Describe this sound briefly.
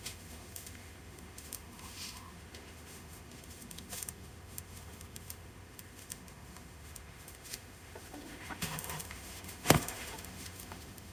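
Domestic hens clucking and pecking at scraps on the ground.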